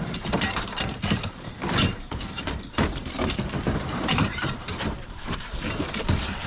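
Close-up irregular scuffs, knocks and rustles of paddlers scrambling over rocks while portaging a racing canoe, picked up by a body-worn GoPro. The sounds set in abruptly just after the start.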